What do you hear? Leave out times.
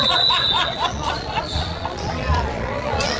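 Players' and spectators' voices echoing in a school gymnasium during a volleyball match.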